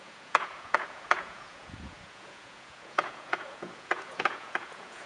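Sharp knocks from the climber working on the dead white fir trunk: three about half a second apart, then a quicker, uneven run of about seven a couple of seconds later.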